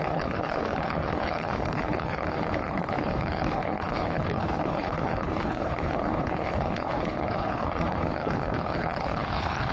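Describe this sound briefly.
Motorcycle riding at highway speed, heard from on board: a steady engine drone under wind and road noise.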